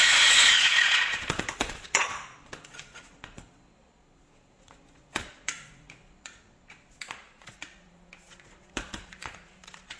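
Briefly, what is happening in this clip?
Electric mini food chopper running in three bursts.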